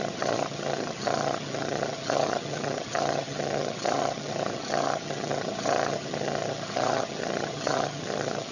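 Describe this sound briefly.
Kitten purring softly and steadily.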